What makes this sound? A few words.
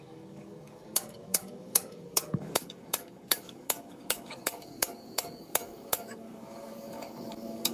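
hammer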